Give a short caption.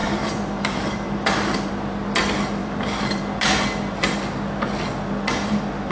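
Metal spatulas scraping and tapping on a sheet of ice cream spread over the frozen metal pan of a rolled-ice-cream cold plate.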